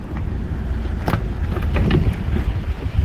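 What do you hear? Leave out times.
Scattered sharp clicks and knocks from a box truck's cargo body and door latches being handled.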